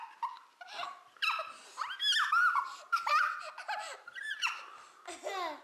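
A young child laughing in a string of high-pitched bursts.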